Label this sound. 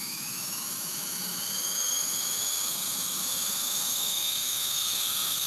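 RC helicopter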